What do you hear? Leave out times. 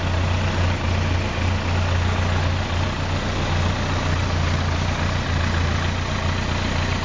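2003 Yamaha YZF-R1's 998 cc inline-four engine running at a steady idle, with no revving.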